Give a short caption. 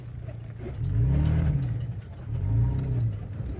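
Pickup truck engine pulling slowly over a rutted dirt trail.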